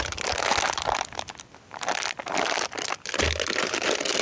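Plastic groundbait packet crinkling and tearing as it is pulled open by hand, in irregular rustling bursts with a short pause partway through; the packet is stubborn to open.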